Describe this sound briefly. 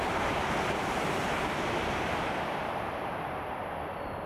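E7-series Shinkansen train passing through the station at speed without stopping.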